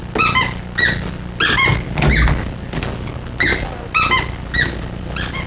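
A run of about ten short, high-pitched squeaks over six seconds, several coming in quick pairs.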